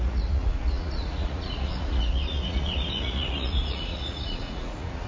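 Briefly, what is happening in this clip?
Outdoor nature ambience.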